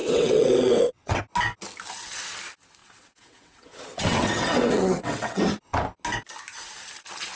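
Small non-stick frying pan jerked and scraped about on the metal grate of a gas hob: loud scraping stretches broken by a few short knocks.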